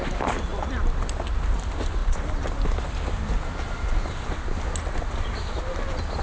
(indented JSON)
{
  "title": "Promenade dans le Bois de Hal - A Walk in the Hallerbos - Promenade dans le Bois de Hal - A Walk in thé Hallerbos",
  "date": "2011-04-17 11:07:00",
  "description": "Promenade dans le Bois de Hal - A Walk in the Hallerbos.",
  "latitude": "50.71",
  "longitude": "4.27",
  "altitude": "116",
  "timezone": "Europe/Brussels"
}